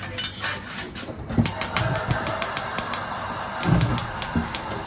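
Gas hob burner being lit: the knob is turned and the igniter clicks in a rapid series of sharp ticks until the gas catches about four seconds in.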